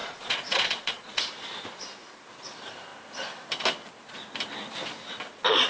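Trampoline springs and frame creaking and squeaking in short, irregular bursts as someone moves about on the mat.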